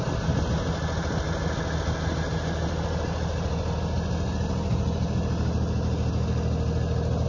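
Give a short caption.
2003 International 9400i Eagle truck tractor's diesel engine idling steadily.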